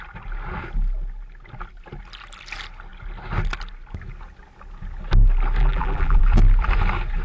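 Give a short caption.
Water rushing and splashing around a surfboard riding and paddling through surf, picked up by a camera mounted on the board's nose, with wind on the microphone.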